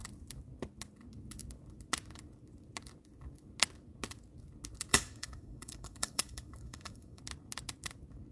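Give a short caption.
Wood fire of split logs and green conifer boughs crackling in a steel fire ring: irregular sharp pops and snaps.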